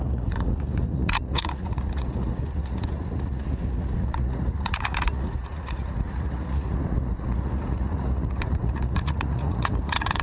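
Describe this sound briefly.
A bicycle being ridden on a paved road: a steady low rumble of wind on the microphone and tyres on the road.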